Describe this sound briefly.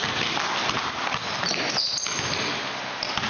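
Basketball bouncing on a gym floor as a player dribbles, with many short, high-pitched sneaker squeaks from players moving around the court.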